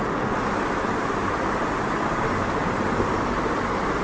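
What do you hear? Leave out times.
Steady hiss with a faint hum: the room and microphone background noise.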